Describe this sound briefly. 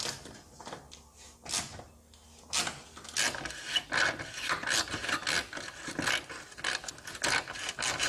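Hand tool clicking and scraping as rusty fasteners on a car body are worked loose.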